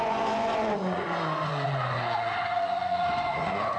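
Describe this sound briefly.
Nissan S13 drift car sliding through corners, its engine revs climbing, dropping and climbing again as the throttle is worked, with tyres squealing and skidding.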